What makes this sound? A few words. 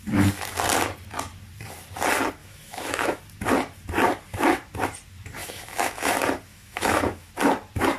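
hairbrush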